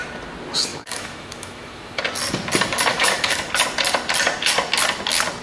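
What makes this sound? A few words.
ratchet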